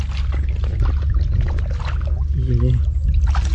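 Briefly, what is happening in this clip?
Hands splashing and sloshing in shallow muddy water while groping in the mud for catfish: many small, irregular splashes and trickles, over a steady low rumble.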